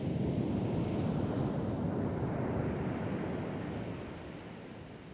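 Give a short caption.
Rough monsoon sea.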